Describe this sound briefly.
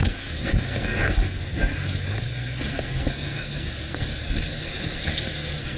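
Side-by-side utility vehicle's engine running under way on a dirt track, its hum rising and falling in pitch with speed.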